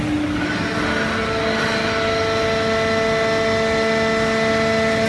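A fully automatic horizontal hydraulic baler and its feed conveyor running: a steady mechanical noise with a steady whine of several tones, growing louder about half a second in.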